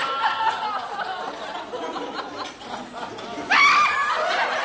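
Studio audience laughing, many voices at once, with a sudden louder swell of laughter about three and a half seconds in.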